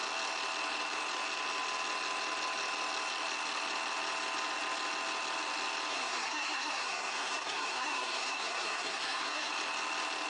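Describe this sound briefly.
8mm film projector running steadily, its mechanism whirring and chattering evenly with a constant whine over it.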